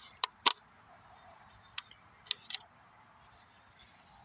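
About five sharp plastic clicks and taps as the black plastic control box of a game feeder is handled: two close together near the start, one in the middle, two more a little later.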